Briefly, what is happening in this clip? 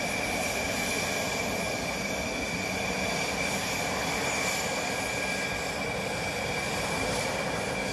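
Dassault Rafale's twin turbofan jet engines running at taxi power: a steady high-pitched whine over a continuous rushing noise.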